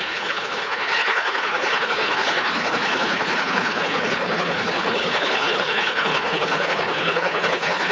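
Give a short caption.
LNER A4 Pacific 4464 Bittern, a three-cylinder steam locomotive, working hard up a gradient with a train of coaches.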